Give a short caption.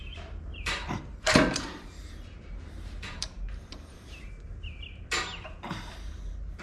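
Irregular clunks, clicks and scrapes of a steel lower control arm and ratchet strap being worked by hand into the frame brackets, with a few sharper metal knocks.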